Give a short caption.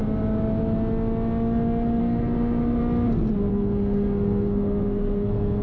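Renault Clio 197's 2.0-litre four-cylinder engine under hard acceleration on track.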